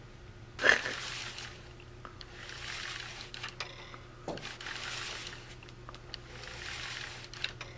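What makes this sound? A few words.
fabric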